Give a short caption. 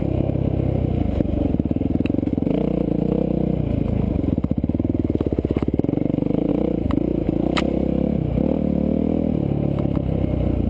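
Dirt bike engine running under load, its revs rising and falling continually as the throttle is worked over rough ground.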